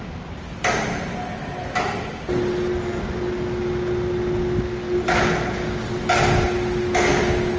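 Five sharp metal knocks, each with a brief ring, spaced about a second apart with a gap in the middle. A steady low hum comes on about two and a half seconds in and runs under the later knocks.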